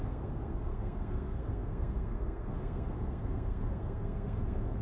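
Steady low rumble of a car idling while stopped at a traffic light, heard from inside the cabin.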